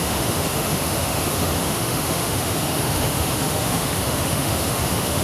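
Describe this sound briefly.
Steady rush of flowing creek water, unchanging throughout.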